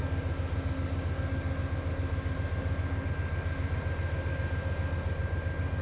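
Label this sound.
diesel locomotive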